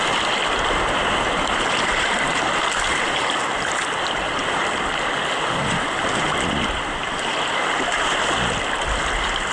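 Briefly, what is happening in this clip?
River rapids rushing and splashing around a raft, with gusts of wind rumbling on the microphone.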